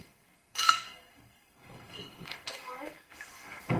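Handling knocks while working in a metal jon boat: a click, then a loud ringing metallic clank about a second in. Lighter knocks follow, and a thump comes near the end.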